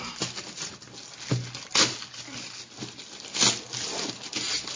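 Gift wrapping paper crinkling and being torn open by hand, with sharper rips about two seconds in and again a little past halfway.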